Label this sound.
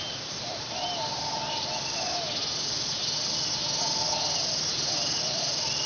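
dove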